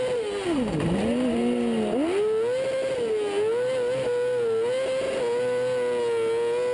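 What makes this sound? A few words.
race car engine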